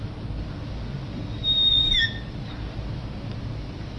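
A marker squeaking on a glass lightboard while a box is drawn: one short high squeal about halfway through that slides down in pitch, over otherwise near-silent room tone.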